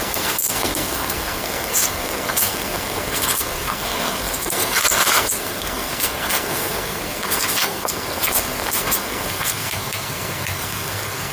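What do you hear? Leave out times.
Metal scribe scratching along sheet steel coated in blue layout dye, marking out a wheel-arch outline in many short strokes, with rubbing and light ticks of the template and sheet being handled.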